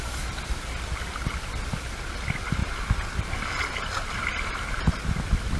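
Shallow water lapping faintly at the beach's edge over a low, steady rumble, with a few soft thumps about five seconds in.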